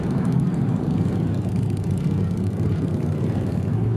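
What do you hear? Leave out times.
Slow cruise traffic of classic and modern cars, pickups and a touring motorcycle driving past, a steady mix of engine and exhaust sound that swells and fades as each vehicle goes by.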